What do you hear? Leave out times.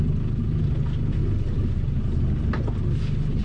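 Steady low rumble of a small boat's outboard motor running, with wind on the microphone. Scattered knocks and clatter come from lobster pot rope being hauled in over the gunwale and a pot being handled on deck.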